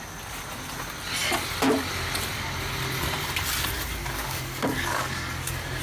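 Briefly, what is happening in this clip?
Wooden pestle pounding and turning steaming cassava fufu (akpu) in a wooden mortar, giving a few irregular knocks, two of them louder.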